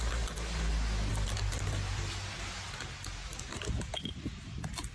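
A macaque biting and handling a plastic drink bottle: sharp crinkles and clicks of plastic, thicker in the second half. Under them is a low steady hum that fades after about two and a half seconds.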